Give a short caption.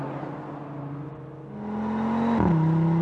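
Audi RS 3's turbocharged 2.5-litre five-cylinder engine accelerating.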